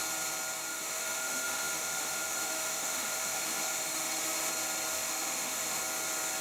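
Bee vac, a shop-vac motor drawing through a hose, running steadily with a whine as bees are sucked off the comb.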